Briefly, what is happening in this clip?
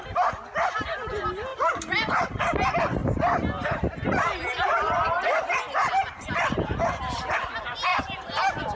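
Collie barking and yipping over and over, short high calls in quick succession, with a person's voice calling out.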